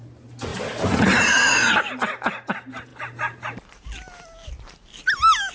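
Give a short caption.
A small dog whimpering and yelping in high, wavering cries.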